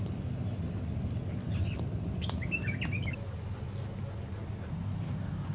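A small bird chirping in a brief flurry about two and a half seconds in, over a steady low rumble, with a few sharp clicks scattered through.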